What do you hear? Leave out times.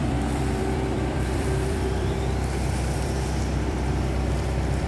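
Hitachi Zaxis 110 excavator's diesel engine running steadily as the boom and arm swing the bucket down to scoop water, with a steady tone above the engine drone that shifts a little in pitch as the arm moves.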